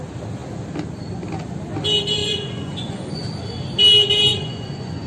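A vehicle horn honking twice, each toot about half a second long and about two seconds apart, the second louder, over a low steady background of traffic.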